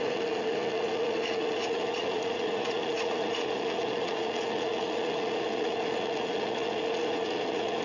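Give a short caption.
Small electric motors of radio-controlled construction models running with a steady whine, the pitch of some higher tones sliding as they change speed.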